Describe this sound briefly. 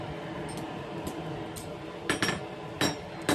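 Hand hammer striking hot steel, an old file being forged into a letter-opener hook, on an anvil: about eight irregularly spaced blows, some in quick pairs, as the hook is bent back more in the final forging heat.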